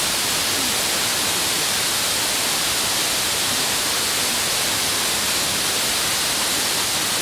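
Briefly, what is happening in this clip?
Steady FM radio receiver hiss, loudest in the treble, with the distant 56.4 MHz station's signal faded down into the noise so that its speech cannot be made out.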